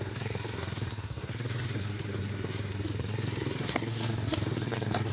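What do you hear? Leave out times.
Yamaha Moto-4 ATV engine running as the quad drives along a forest trail towing a log trailer, growing gradually louder as it comes closer. Scattered sharp clicks and crackles sound over the engine.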